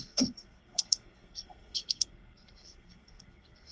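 Light clicks from working a computer: a quick pair about a second in, a run of two or three about two seconds in, then a few fainter ticks.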